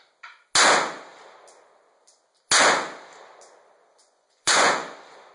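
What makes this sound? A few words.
pistol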